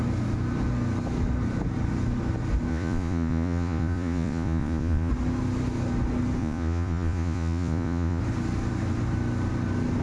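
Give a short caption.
Speedboat's outboard motor running steadily at speed under the load of towing a banana boat, with wind buffeting the microphone.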